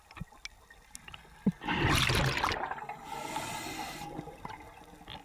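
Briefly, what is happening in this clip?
Scuba diver breathing through a regulator underwater.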